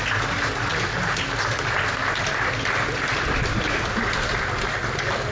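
Audience applauding, a dense patter of handclaps that starts at once and carries on steadily, easing a little near the end.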